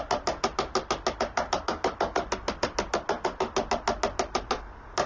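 Quick, even tapping of a paintbrush handle's end on loose model-railway ballast and track sleepers, about eight light knocks a second, tamping the ballast down between the sleepers. The tapping pauses about four and a half seconds in, then a few more taps come near the end.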